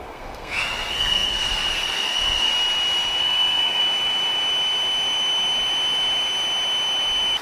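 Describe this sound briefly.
Small battery-powered sleeping-pad pump inflating an air sleeping pad.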